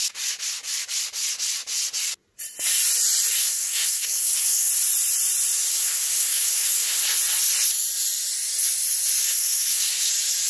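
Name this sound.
sanding sponge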